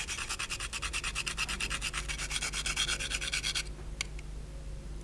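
Whole nutmeg being rubbed on a fine metal grater: faint, quick, even rasping strokes, about six a second, that stop about three and a half seconds in.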